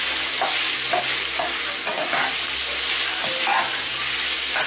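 Ground beef and vegetables sizzling in a nonstick frying pan while a wooden spatula stirs them, its strokes scraping against the pan over and over above the steady sizzle.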